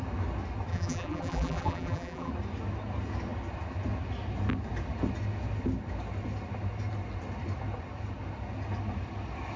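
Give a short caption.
Sapporo streetcar A1100 'Sirius' low-floor tram running, heard from inside the car: a steady low rumble of the running gear with scattered clicks from the wheels on the rails.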